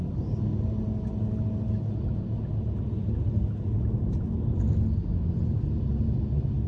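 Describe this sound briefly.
Hyundai Kona N's turbocharged 2.0-litre four-cylinder engine cruising at highway speed, heard inside the cabin as a steady low drone mixed with tyre and road noise on wet pavement.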